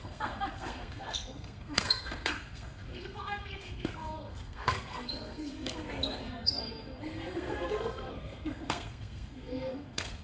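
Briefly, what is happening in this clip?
Badminton rackets striking a shuttlecock, sharp cracks at irregular intervals throughout, with footfalls on the wooden court, echoing in a large sports hall. Voices talk in the background.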